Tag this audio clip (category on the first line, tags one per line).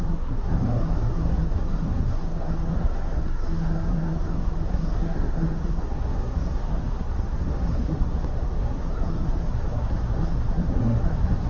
Soundscapes > Nature
data-to-sound
field-recording
soundscape
artistic-intervention
weather-data
modified-soundscape
Dendrophone
alice-holt-forest
nature
natural-soundscape
raspberry-pi
phenological-recording
sound-installation